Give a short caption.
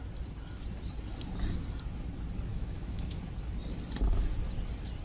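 A knife cutting through a squid onto a wooden cutting board: a few dull knocks.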